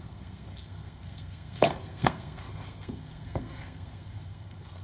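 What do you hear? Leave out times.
Large kitchen knife slicing cooked meat on a thick round wooden chopping block.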